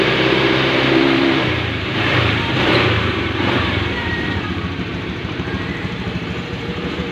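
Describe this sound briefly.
Honda fuel-injected scooter engine running while hooked up to an injector-cleaning machine through its fuel line.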